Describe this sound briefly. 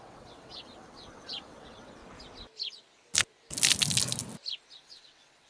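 Small birds chirping in short repeated notes over a faint outdoor hiss.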